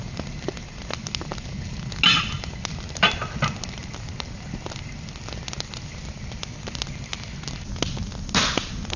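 Wood fire crackling in a small camp stove with fine, steady ticking, and three louder sharp cracks, the loudest about two seconds in, another about a second later, and one near the end.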